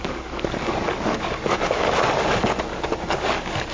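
Footsteps and clothing rustle of a man walking across a classroom floor: scattered soft taps and rustles over a steady low room hum.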